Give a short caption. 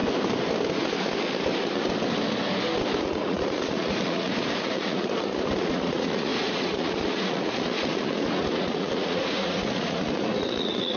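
An aerial fireworks display in a dense barrage: continuous rapid crackling and popping from many bursting shells and crackling stars, loud and steady.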